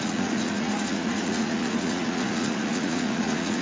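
Steady background hum with an even hiss; no distinct sound event.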